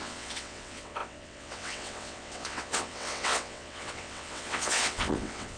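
A few scattered light knocks and rustles, as of things being handled and set down on a workbench, with faint room hum between them.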